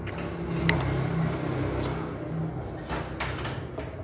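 Small plastic parts of a mini handheld mist sprayer being pried and handled with a small screwdriver: a sharp click about a second in and a brief scrape near the end, over a low steady hum.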